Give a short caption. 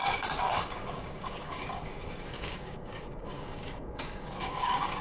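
Small coloured pieces clicking and rattling as they are dropped by hand into clear cups while being sorted by colour.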